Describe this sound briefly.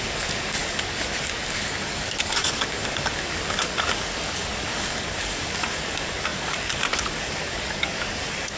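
Ice climbing gear at work: irregular sharp clicks and short clusters of metallic jingling from carabiners and ice screws on a climber's harness, with single strikes of ice axe picks and crampons into ice, over a steady hiss.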